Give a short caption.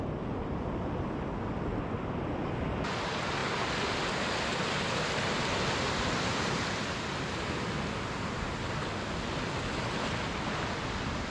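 Ocean surf washing up a beach, a steady rush of breaking waves.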